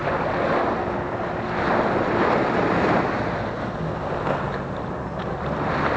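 Small waves breaking and washing up a sandy beach, the surf swelling three times, with wind buffeting the microphone.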